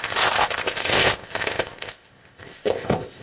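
Frosted plastic planner pocket folders crinkling and rustling as they are handled, in irregular bursts. The loudest burst comes about a second in, then the rustling dies down and returns briefly near three seconds and again near the end.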